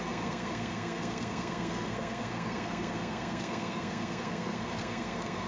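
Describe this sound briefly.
Steady hum of a kitchen vent fan over the stove, with a few faint scrapes and taps of a spatula on a frying pan as food is tipped into a pot.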